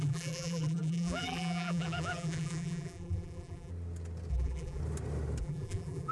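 Small car's engine pulling hard, heard from inside the cabin, with its note dropping to a lower steady drone about two seconds in. A high, wavering cry from a passenger comes over the engine at about two seconds.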